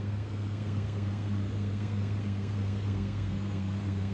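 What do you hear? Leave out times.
A steady low hum with an even rushing noise over it, unchanging throughout, like a running machine or fan.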